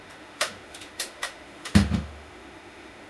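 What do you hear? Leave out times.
A few sharp clicks of small hard objects being handled.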